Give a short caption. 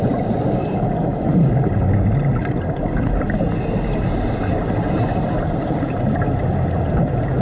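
Underwater sound picked up by a camera in its housing during a scuba dive: a steady low rumble of moving water.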